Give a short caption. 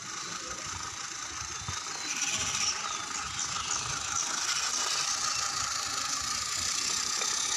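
Small electric motor and gearbox of a homemade RC truck whining steadily as it drives, with a light rattle.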